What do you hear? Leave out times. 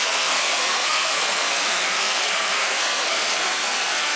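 Steady, even rush of flowing water in a waterfall stream.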